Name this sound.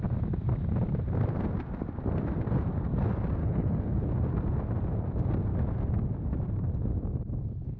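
wind noise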